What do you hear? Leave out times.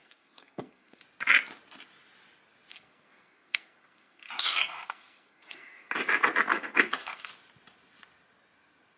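Flintknapping: a hammerstone and an antler billet striking the edge of a stone biface as it is shaped into a disc, making sharp stone clicks and clinks in scattered groups.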